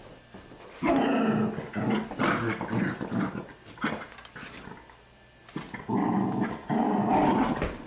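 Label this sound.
dog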